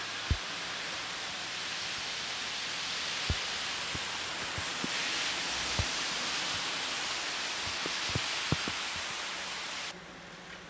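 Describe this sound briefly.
Cars passing one after another on a wet motorway, tyres hissing on the water, each pass swelling up and fading away, with a few sharp clicks in between.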